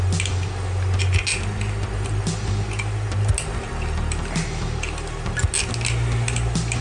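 Light metallic clicks and taps as the metal body of a table fan motor is handled and a screw is fitted into its rear cover by hand, over a steady low hum.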